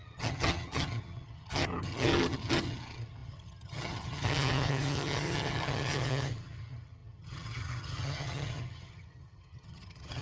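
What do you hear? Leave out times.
Monster truck engine revving hard in repeated surges, the pitch rising and falling with each burst of throttle.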